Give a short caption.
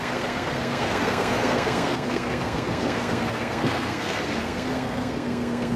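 Sea washing against the rocks of a breakwall, with wind on the microphone.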